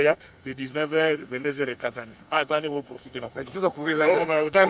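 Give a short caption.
Men talking back and forth in lively conversation, with a steady high-pitched chirring of crickets behind the voices.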